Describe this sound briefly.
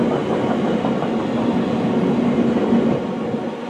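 A freight train of double-deck car-carrier wagons rolling past at close range, with a steady wheel-on-rail rumble and clatter.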